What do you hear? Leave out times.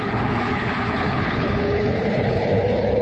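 Alvis Stalwart amphibious 6x6 truck's engine running steadily as the vehicle swims.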